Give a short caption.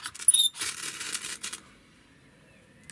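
Saw spine of a Ganzo multitool scraped hard down a ferro rod, rasping in three bursts of strokes with short pauses between. It is throwing sparks onto wood shavings to light them.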